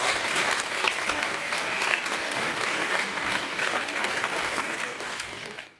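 Audience applauding: dense clapping from a roomful of people that tails off and cuts to silence about five and a half seconds in.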